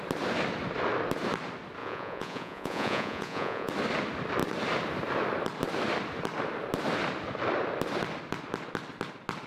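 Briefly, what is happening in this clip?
Consumer firework battery ("Copenhagen Gold" cake) firing: rapid runs of sharp shots as tubes launch and burst overhead.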